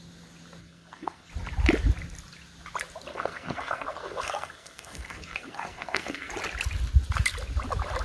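Paddle strokes from an inflatable kayak: the double-bladed paddle dipping into calm lake water with irregular splashes and trickling drips off the blades. Low rumbles come in about one and a half seconds in and again near the end.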